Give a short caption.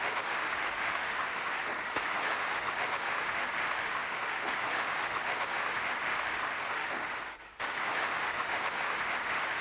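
Large audience applauding steadily, a dense even clatter of many hands.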